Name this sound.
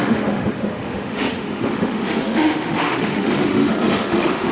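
freight train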